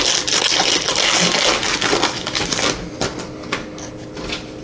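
Foil trading-card pack wrapper crinkling and tearing as it is ripped open by hand, for about three seconds, then only faint scattered clicks as the cards are handled.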